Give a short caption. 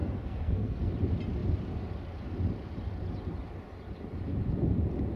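Wind gusting across the microphone.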